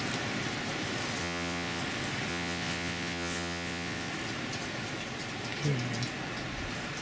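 Steady, even hiss of outdoor background noise, with a brief spoken word near the end.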